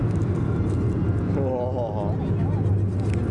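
Steady low rumble of a car on the road, heard from inside the cabin, with a voice speaking briefly about one and a half seconds in.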